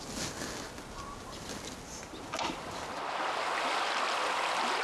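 A single sharp click about halfway through, then the steady rushing of river water, which swells and holds.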